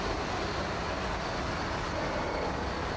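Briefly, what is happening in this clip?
Steady rumble of road traffic from a main road in the distance.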